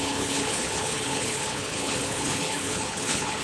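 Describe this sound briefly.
Combine harvester running down a road, heard from its open operator's platform: a loud, steady engine and machinery hum with a few held tones and a regular throb, under wind and tyre noise.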